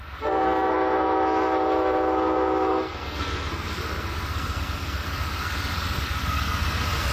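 Amtrak GE P42DC diesel locomotive's horn sounding one steady multi-tone chord for about two and a half seconds, starting about half a second in. After it comes the low rumble of the approaching diesel locomotives, growing louder.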